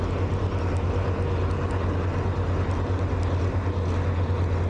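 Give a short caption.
A loud, steady low machine drone, like an engine or motor running without change, with faint steady higher hums above it.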